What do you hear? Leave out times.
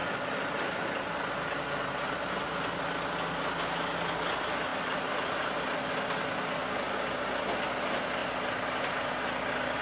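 Volvo heavy-haulage tractor unit's diesel engine running steadily at low speed as it slowly reverses a low-loader trailer.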